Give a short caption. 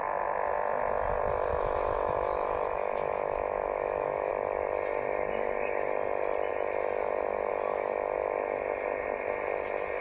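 Yaesu portable HF/VHF/UHF transceiver's speaker giving out steady interference noise on the 6 m band, tuned to 50.300 MHz upper sideband with the S-meter near S8: man-made interference (QRM) covering the band. The noise has no highs, only the narrow range a sideband receiver passes.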